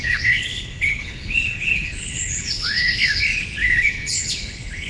Montagnole, France - An hour with blackbirds waking up
There's nothing more magical than the first bird shout on the morning. In the middle of the night, forest is a wide silent. Slowly dawn arrives, a distant hubbub is heard and the first shout emerges from the forest. Birds intensely sing in the morning in order to celebrate the fact of having survived the night (for this reason blackbirds make many shrill screams during nightfall because of anxiety). A quiet morning allows birds to reaffirm their territory possession, shouting clearly to the others. In this remote path in the forest of Montagnole (Savoy, France), I was immediately seduced by these woods immensely filled with blackbirds shouts. This is why I recorded them rising from 4:30 in the morning to later. Unfortunately the places is drowned in a constant flood of planes vomit sounds, but I had no choice. Early and temporarily exempt by this misery, I can give this recording, awakening with blackbirds.
0:48 - The first shout of the morning.
4:00 - Unleashed dogs.
7 June, 04:40